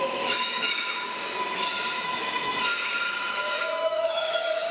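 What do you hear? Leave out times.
R143 subway train slowing into a station: an electric whine from the traction motors, gliding down in pitch.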